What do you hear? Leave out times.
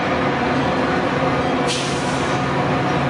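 Metra F40PH diesel-electric locomotive approaching with a train of bilevel coaches, its EMD 16-cylinder two-stroke diesel running with a steady drone.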